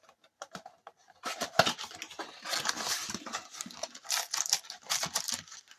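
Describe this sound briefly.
Cardboard blaster box of trading cards being torn open by hand: a few light handling clicks.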